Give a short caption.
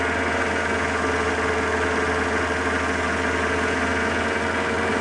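Wood lathe motor running at a steady speed, an even hum, while a cloth is held against the spinning wooden candlestick to apply finish.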